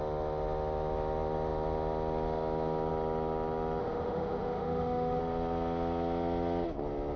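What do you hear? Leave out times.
2022 Yamaha YZF-R125's 125 cc single-cylinder four-stroke engine running through a full Akrapovic exhaust system under way.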